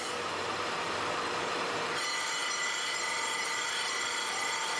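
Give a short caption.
Crankshaft grinding machine, its abrasive wheel grinding a spinning steel crankshaft journal.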